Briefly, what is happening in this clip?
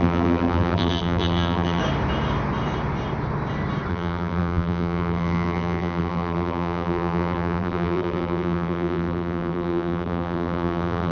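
Motor vehicle engines running.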